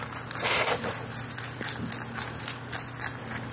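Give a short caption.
Rabbit chewing leafy greens, faint rapid crisp crunching clicks as it bites and grinds the leaves.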